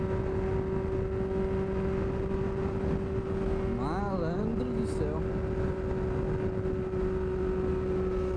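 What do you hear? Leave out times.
Honda Hornet 600's inline-four engine running at a steady cruise on the road, its pitch holding nearly even with only a slight rise and fall, over a steady rush of wind.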